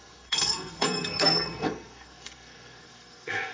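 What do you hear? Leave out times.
Steel lathe tooling clinking and clanking as a drill chuck is handled and swapped for a live center in the tailstock.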